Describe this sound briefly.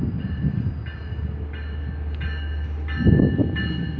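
Long Island Rail Road C3 bi-level commuter train, cab car leading, rolling into the station and past with a heavy rumble that grows as it comes close.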